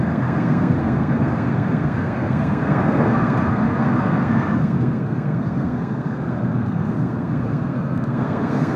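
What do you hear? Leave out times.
Steady running noise of an N700-series Shinkansen at speed, heard from inside the passenger car.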